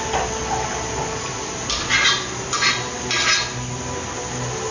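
Metal cookware scraping as pork stew is tipped from an aluminium pressure-cooker pot into a pan and worked with a wire spider strainer: three short scrapes between two and three and a half seconds in.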